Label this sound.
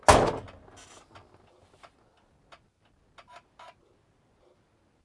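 truck door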